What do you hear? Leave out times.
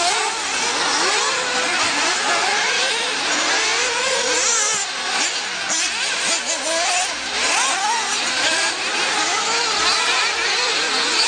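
Several 1/8-scale nitro RC buggies' small two-stroke glow-fuel engines revving on and off the throttle around a dirt track. The result is a chorus of high, wavering whines that rise and fall as the cars accelerate and brake.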